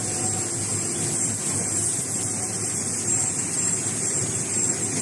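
Steady running noise of a Gallus label printing press line and its automatic unwinder: a constant mechanical hum with faint steady tones under an even high hiss.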